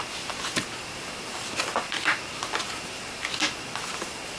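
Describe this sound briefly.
Glossy jumbo playing cards being flipped off the deck one at a time.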